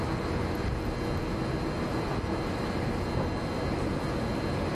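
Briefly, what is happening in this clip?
Steady low outdoor rumble of idling engines and street noise.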